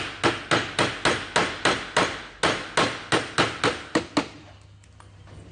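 A hammer striking a tool in rapid, ringing metal blows, about three a second, to knock loose a very tight nut while removing the fan clutch; about sixteen strikes with a short pause midway, stopping about four and a half seconds in.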